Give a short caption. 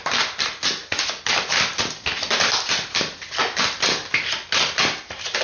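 A deck of divination cards being shuffled by hand.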